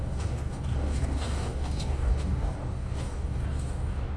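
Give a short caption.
Steady low rumble of a moving car heard from inside the cabin.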